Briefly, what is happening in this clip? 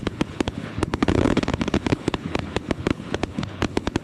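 Barrage of 1.4G consumer fireworks.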